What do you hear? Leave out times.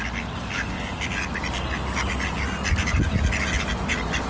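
Birds calling.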